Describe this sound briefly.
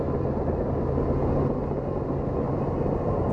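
Heavy diesel engines running steadily: a dump truck with its tipper bed raised, dumping a load of soil, with a bulldozer working close by.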